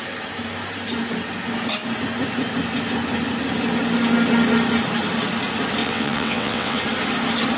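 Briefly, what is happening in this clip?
Metal lathe turning a steel truck axle spindle part, the cutting tool taking a cut.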